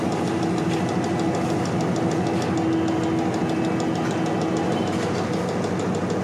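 Pressure cooker inner-lid cutting machine running steadily under test: a continuous hum with a fast, even ticking of about six strokes a second. It is running smoothly, with no unusual noise.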